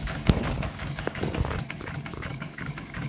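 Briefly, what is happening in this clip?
Stuart Turner half beam model steam engine running fast and steadily, its exhaust and moving parts beating in a quick, even rhythm. A couple of low thumps late on.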